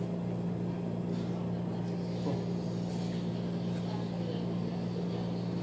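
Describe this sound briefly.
A steady low machine hum runs throughout, with a few light clicks of chopsticks against a rice bowl.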